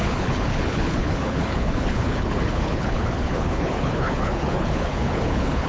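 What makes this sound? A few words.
ocean waves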